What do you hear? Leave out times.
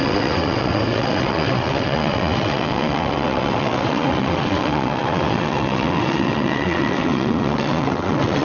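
London Underground 1995 Stock tube train pulling out of the platform and gathering speed: traction motors whine upward in pitch over the loud running noise of the wheels on the rails.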